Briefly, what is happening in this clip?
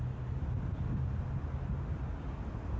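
Road traffic noise: engines of stopped and slow-moving cars running, with a steady low hum.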